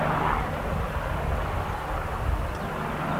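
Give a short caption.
An aircraft engine droning steadily, slowly fading away.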